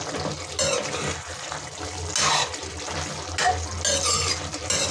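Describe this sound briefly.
Drumstick masala frying in an aluminium kadai.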